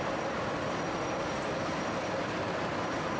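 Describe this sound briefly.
Steady rumble and hum of electric trains in a large station train shed as one slowly pulls in to the platform.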